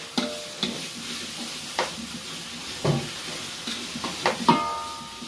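Food sizzling in a large metal wok as a spatula stirs it, scraping and knocking against the pan several times; one knock near the end rings briefly.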